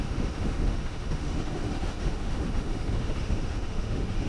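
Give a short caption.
Royal Enfield Interceptor 650's parallel-twin engine and exhaust running at a steady cruise on the move, mixed with loud wind and road rush.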